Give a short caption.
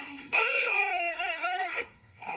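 A one-week-old baby crying during its bath: two long, wavering wails.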